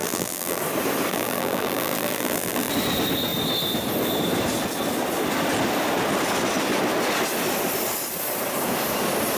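Intermodal freight train's flatcars loaded with highway trailers rolling past close by: a steady, loud rumble and rattle of steel wheels on rail, with a faint high wheel squeal for a couple of seconds around the middle.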